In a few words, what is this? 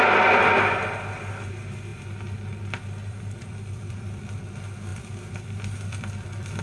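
vinyl record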